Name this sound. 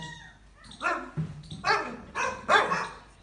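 puppy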